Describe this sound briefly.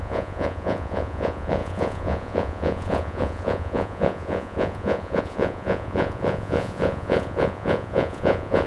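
C11-class steam tank locomotive No. 207 working up a gentle grade, its exhaust chuffing in a steady beat that grows louder as it approaches.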